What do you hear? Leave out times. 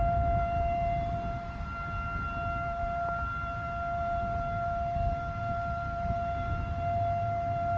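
Federal Signal 2001-SRN electromechanical outdoor warning siren holding a steady alert tone.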